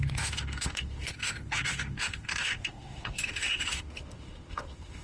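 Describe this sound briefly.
Steel scissor jack and its crank rod clicking and clinking in irregular metallic taps as they are handled and turned into place under the car.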